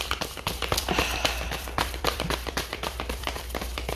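A deck of tarot cards being shuffled by hand: a steady run of rapid soft clicks as the card edges slap and slide against each other.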